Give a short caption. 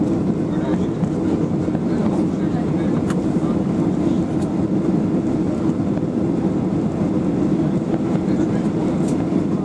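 Steady cabin noise of a Boeing 737-800 climbing out, with its CFM56 engines and the airflow heard from inside the cabin as an even, low-pitched noise.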